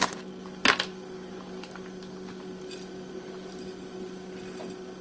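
A few light handling clicks and one sharp knock about half a second in, then only a steady low hum.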